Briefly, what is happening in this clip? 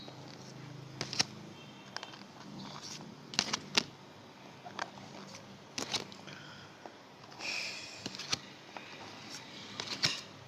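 Yu-Gi-Oh trading cards being flipped through one by one in the hand: irregular sharp card clicks and flicks.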